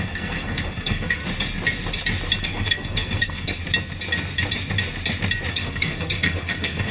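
Samba percussion band playing in a march, a dense even rhythm of quick high strokes over a steady pulse of deep bass drums.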